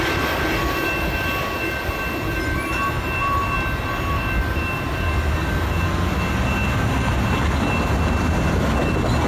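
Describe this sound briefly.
Train rolling away down the track.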